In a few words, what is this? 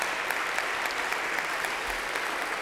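audience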